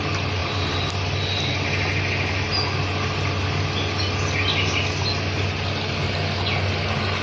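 Small AC water pump of a homemade tabletop fountain running with a steady low hum, water trickling down between the pots. Birds chirp faintly a few times.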